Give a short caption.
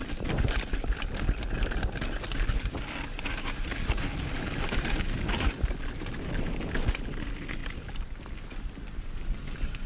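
Mountain bike descending a rocky dirt trail at speed: heavy wind noise on the microphone, tyres rolling over dirt and rock, and the bike clattering and rattling over bumps.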